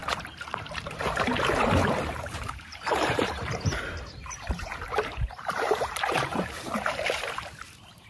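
River water splashing and sloshing around a swimmer who lies on a rubber inner tube and kicks his legs, in uneven surges about once a second.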